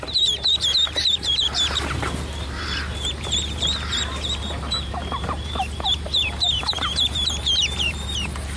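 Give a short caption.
Ducklings peeping.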